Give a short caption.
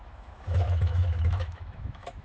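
Polaris 440 Pro X snowmobile's two-stroke engine running on brake cleaner poured into its carburetor bowls and cylinders.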